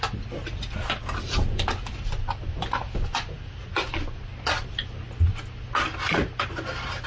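Close-up eating sounds: a metal spoon and fork clicking and scraping in a plastic takeout tray, with wet chewing and mouth clicks, irregular and most frequent near the end.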